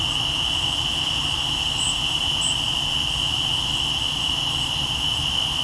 East Austin, Austin, TX, USA - Post-Leper River Blue Moon
Recorded onto a Marantz PMD661 with a pair of DPA 4060s.